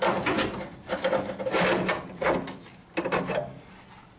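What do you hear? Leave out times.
Handheld power tool working on the rusted steel cab mount of a 1966 Ford F100 in loud, uneven bursts.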